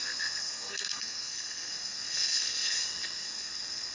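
Chicken and peppers sizzling in a frying pan on a small camping gas stove: a steady high hiss, with a quick cluster of clicks about a second in and a brief louder swell of sizzle near the middle.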